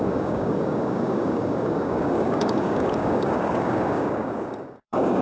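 Steady outdoor rushing noise at the river's edge, fading out about four and a half seconds in and then cut off abruptly.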